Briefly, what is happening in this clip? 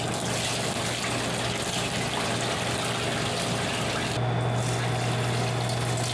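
Hot maple syrup pouring in a steady stream through filters into a steel pot, the filtering step before bottling, with a low steady hum underneath.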